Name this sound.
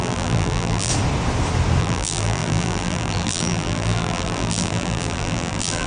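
footsteps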